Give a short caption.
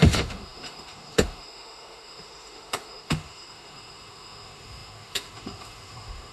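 Crickets chirping steadily outside.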